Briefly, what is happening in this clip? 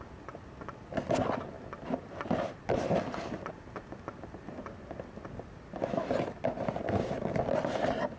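Small cardboard box handled and turned in the hands.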